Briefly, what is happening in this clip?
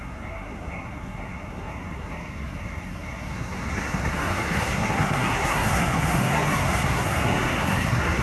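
Japanese level-crossing warning bell ringing with a steady repeating ding.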